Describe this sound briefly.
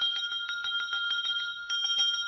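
Temple bell rung fast and without pause.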